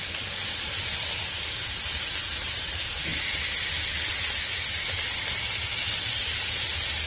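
Beef burger patties sizzling steadily on a hot Blackstone 22-inch flat-top steel griddle as they are turned over.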